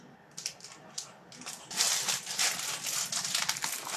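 Clear plastic bag crinkling as it is handled: a few light crackles, then steady, louder crinkling from about halfway in.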